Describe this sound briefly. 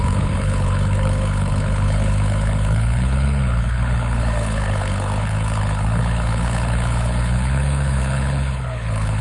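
New Holland 3600-2 tractor's three-cylinder diesel engine running while the tractor does a wheelie stunt, circling on its rear wheels with the front end lifted.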